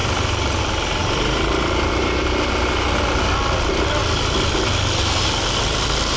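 Steady low rumble of wind on a bike-mounted action camera's microphone, mixed with the tyres of a road bike rolling over a concrete road.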